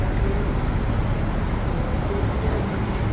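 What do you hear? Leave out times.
Steady road-traffic rumble with no sudden events.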